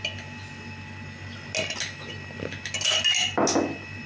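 A metal spoon clinking and scraping against a jar and a cooking pot: a couple of sharp clinks about two seconds in, then a quick cluster of clinks and a scrape about three seconds in.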